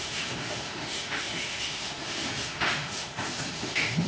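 Chalk writing on a blackboard: faint scratching strokes, with a few sharper ones about a second in, near three seconds and near the end.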